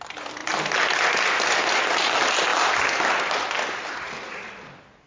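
Audience applauding: the clapping builds up within the first second, holds steady, then fades out over the last couple of seconds.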